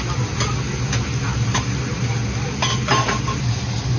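Metal okonomiyaki spatulas clinking and scraping on a steel teppan griddle, about six irregular sharp strikes, over a steady sizzle from the hot plate.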